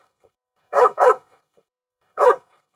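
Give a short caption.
A dog barking.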